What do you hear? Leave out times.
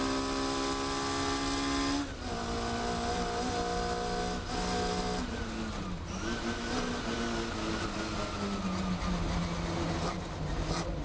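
Mini Cooper S race car's four-cylinder engine heard from the cockpit, revving up through the gears under hard acceleration.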